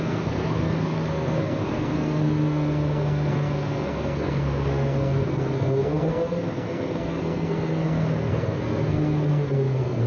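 Mitsubishi Lancer Evolution X's turbocharged four-cylinder running at idle on a chassis dyno, mixed with the rush of cooling fans: a loud, steady drone with humming tones that shift now and then. It cuts off suddenly near the end.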